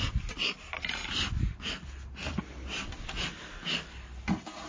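Short breathy puffs from a bee smoker's bellows, mixed with rubbing and scraping as the hive lid is levered up and lifted off, with a knock near the end.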